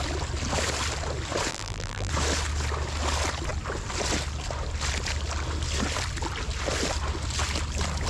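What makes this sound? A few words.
water splashing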